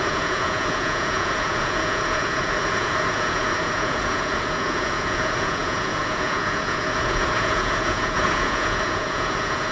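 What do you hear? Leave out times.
Piaggio Beverly 500 scooter's single-cylinder engine droning at a steady cruise, mixed with a constant rush of wind on a helmet-mounted camera's microphone.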